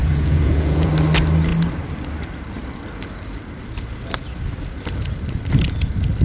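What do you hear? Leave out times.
Bicycle rattling and clicking as it rides over the joints of a paving-slab footpath.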